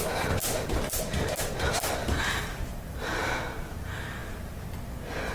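Sharp ticks about twice a second that stop about one and a half seconds in, followed by a woman's soft breathing.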